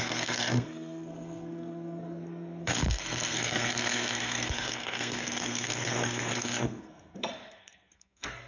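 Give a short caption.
Electric arc welding a washer onto a steel screw head.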